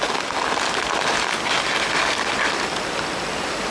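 Paper tea bag crinkling in the fingers as loose black tea leaves are shaken out of it onto a tabletop: a soft, irregular rustle with light crackles that fades out after about two and a half seconds.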